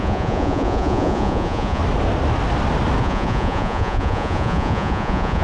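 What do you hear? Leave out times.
Rush of air over a wingsuit pilot's camera microphone in flight: loud, steady wind noise, heaviest in the low end, with no breaks.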